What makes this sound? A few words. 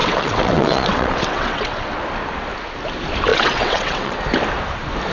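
surf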